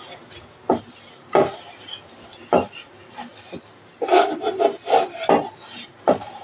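A hand mixing and pressing a crumbly flour-and-semolina dough in a plastic bowl: irregular soft knocks of the hand against the bowl, a quick run of them near the middle, with faint rubbing and scraping of the dry crumbs in between.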